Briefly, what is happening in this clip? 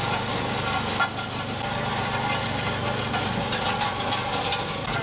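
Engines of road-patching machinery, a road roller among them, running steadily.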